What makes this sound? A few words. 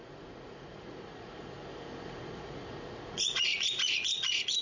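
myna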